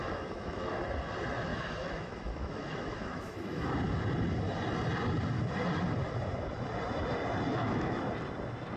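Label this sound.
jet airliner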